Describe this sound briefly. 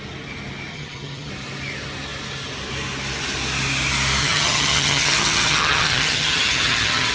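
A motor vehicle approaches and passes on the rain-wet street.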